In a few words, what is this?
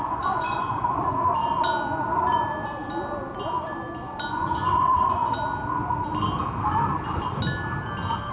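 wind chimes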